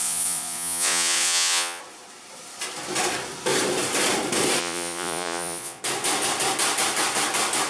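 Rapid light hammer taps on sheet metal, starting about two-thirds of the way in: the dovetail tabs of a round take-off collar being hammered flat inside a sheet-metal duct, which tightens the fitting and cuts air leakage. Before that, a few louder noises of the ductwork being handled.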